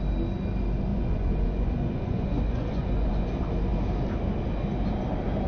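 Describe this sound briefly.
Inside the carriage of an SMRT Circle Line C830 (Alstom Metropolis) metro train.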